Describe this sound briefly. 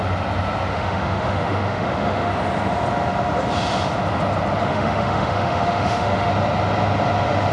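Diesel locomotives of a BNSF freight train, among them SD70MAC 9709, running as they approach and pass, a steady engine drone with a few held tones that grows gradually louder.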